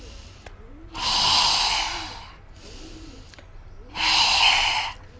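A woman's forceful open-mouthed exhalations in yoga lion's pose (simhasana): two long breathy "haa" breaths out, each lasting about a second, with quieter in-breaths through the nose between them.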